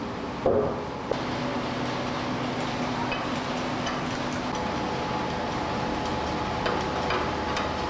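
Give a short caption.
Horizontal veneer slicing machine at work.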